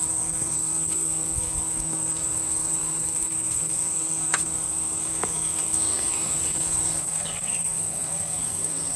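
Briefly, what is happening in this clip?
Steady, high-pitched drone of an insect chorus.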